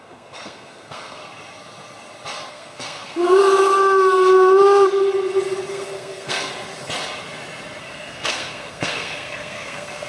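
Saxon class VII K narrow-gauge steam locomotive sounding its steam whistle once, a steady chord-like tone of about a second and a half that starts about three seconds in. Under and after it come the engine's exhaust beats, growing louder as the locomotive works its train closer.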